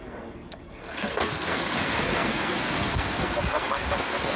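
An above-ground pool wall bursts open about a second in with a sudden splash, and a mass of water gushes out in a loud, steady rush.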